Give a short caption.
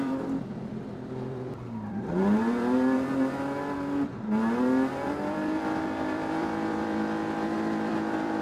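VAZ (Lada) drift car's engine heard from inside the cabin, driven hard.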